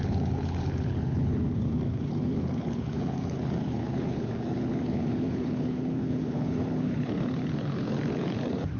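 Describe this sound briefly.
Engine of an off-road vehicle running steadily as it drives through mud.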